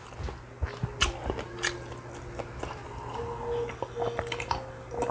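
Close-miked chewing of crispy fried food, with irregular crunches and small mouth clicks.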